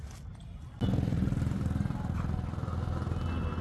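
A motor engine running steadily with a fast low pulse. It starts abruptly about a second in and is much louder than the faint rumble before it.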